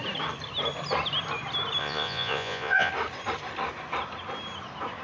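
Dogs yipping and whining in many short, high calls, with one louder yelp or bark about two and a half seconds in.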